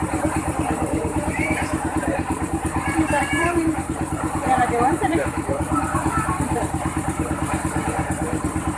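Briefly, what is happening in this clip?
A small engine running steadily at idle, a constant low drone with an even pulse, under faint, low voices.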